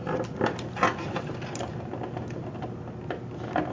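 Light plastic clicks and taps as a wiring connector holder and its connectors are handled and pressed back into place beside a motorcycle's ECU, irregular and busiest near the end.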